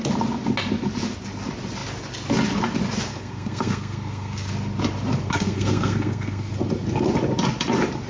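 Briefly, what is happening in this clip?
Spatula scraping and tapping against the stainless-steel inner pot of an Instant Pot while vegetables are stirred: irregular scrapes and clicks.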